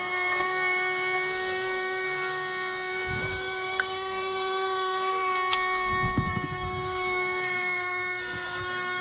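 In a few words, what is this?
electric motor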